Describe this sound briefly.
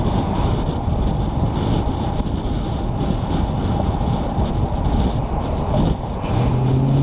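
Car driving with wind buffeting a hood-mounted camera's microphone over a steady rumble of engine and road noise.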